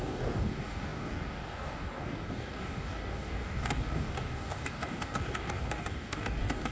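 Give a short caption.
City road traffic: a steady low rumble of car engines and road noise.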